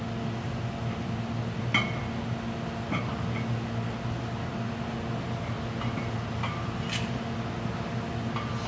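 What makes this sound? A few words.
barbell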